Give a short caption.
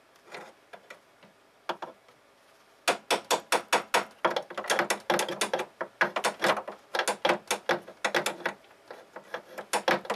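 Hand-tool work: scattered sharp clicks and knocks.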